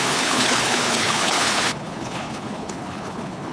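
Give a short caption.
Thin sheets of water spilling down the stone steps of an outdoor cascade fountain: a steady splashing rush with scattered drip ticks.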